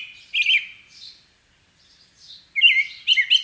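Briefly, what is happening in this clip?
American robin singing.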